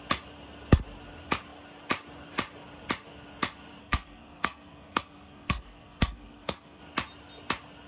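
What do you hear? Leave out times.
Hand hammer striking a flat steel blade on a small anvil.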